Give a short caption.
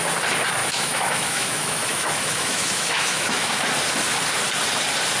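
Goat-shed ambience.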